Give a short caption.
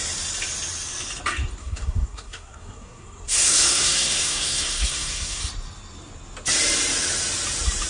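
Compressed air hissing in repeated bursts as a lever valve cycles an air-operated shop press.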